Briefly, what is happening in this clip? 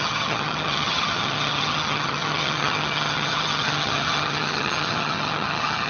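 Hitachi 310 excavator's diesel engine running steadily under load as it digs and loads stone into a dump truck.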